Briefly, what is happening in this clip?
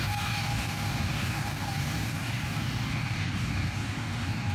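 Small go-kart engines running on the track, a steady drone whose pitch slowly rises and falls.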